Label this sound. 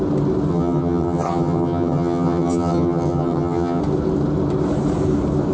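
diesel engine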